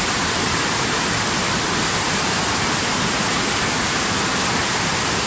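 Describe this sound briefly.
Fast white-water mountain river rushing over rocks.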